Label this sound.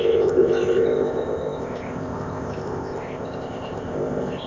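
birds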